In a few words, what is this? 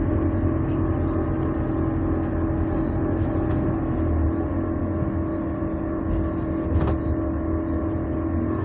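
bus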